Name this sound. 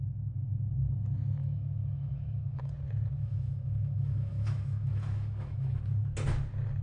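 drone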